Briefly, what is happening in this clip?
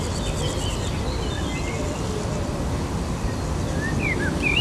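Wild birds chirping and singing in short scattered phrases over a steady background hiss and low hum.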